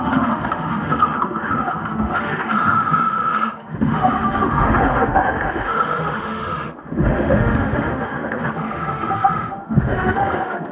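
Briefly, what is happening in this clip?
Underwater sound picked up by a diver's camera.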